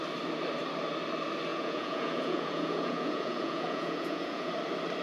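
Interior noise of a Busan Metro Line 2 subway car running between stations: a steady rushing rumble with a faint steady hum underneath.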